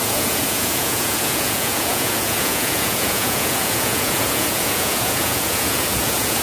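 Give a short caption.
Steady rushing wind and road noise inside the cab of a moving vehicle, loud and even throughout.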